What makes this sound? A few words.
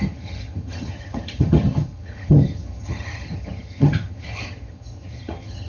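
thumps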